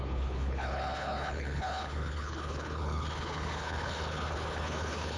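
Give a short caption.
Tractor engines running in an approaching convoy.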